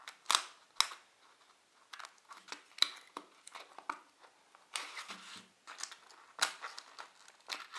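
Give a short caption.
Hands handling a loudspeaker under repair: irregular crinkling, rubbing and light clicks from the paper cone, voice coil and its lead wires as the coil is test-fitted into the magnet gap, with a few sharper clicks scattered through.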